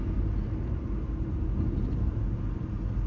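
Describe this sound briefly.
Steady low rumble of a car driving along an expressway.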